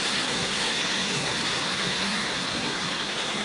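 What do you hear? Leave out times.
Pressure washer running, its water jet spraying steadily onto a car's body panels and windows.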